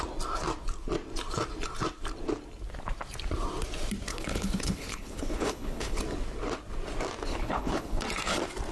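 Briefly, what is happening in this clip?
Chewing and crunching of mouthfuls of matcha-flavoured shaved ice, picked up close on a clip-on microphone: a dense, continuous run of sharp crunches.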